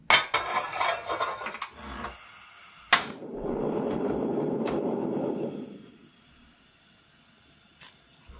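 An enamel saucepan set down and shuffled on the cast-iron grate of a portable gas stove, rattling for about a second and a half. Then a single sharp click of the stove's igniter and the steady rush of the gas burner lighting, which dies down about two and a half seconds later as the flame settles to low heat.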